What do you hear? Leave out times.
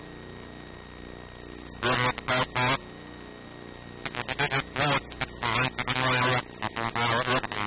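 A person talking in phrases with short pauses, over a faint steady electrical hum.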